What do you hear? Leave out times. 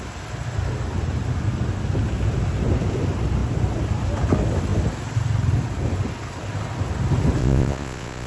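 Wind buffeting the microphone of a rider on a moving motorbike.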